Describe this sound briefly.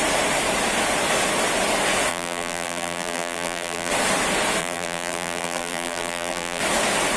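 Heavy rain falling steadily, a dense, unbroken hiss of water.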